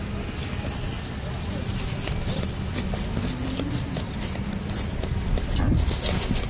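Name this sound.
pig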